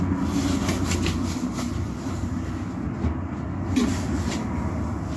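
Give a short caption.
Scattered light clicks and knocks from handling plastic seed cups.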